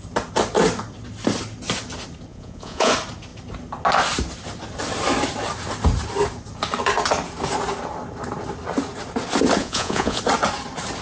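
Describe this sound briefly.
A cardboard shipping box being opened and unpacked by hand: irregular scrapes, taps and rustles.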